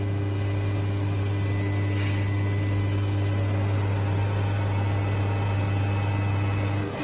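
CWT Multi-Bal 5500 crankshaft balancing machine spinning a crankshaft with its pulley and flywheel fitted, making a steady mechanical hum with a brief hitch about six and a half seconds in. This is a check spin, and the assembly reads as balanced to tolerance.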